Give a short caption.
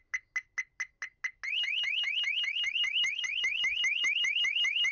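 Car alarm siren going through its tone cycle.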